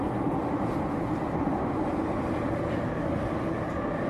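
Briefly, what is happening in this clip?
JR East E231 series commuter train running through a subway tunnel, heard from inside the car: a steady rumble of wheels and motors with a whine slowly rising in pitch as the train gains speed.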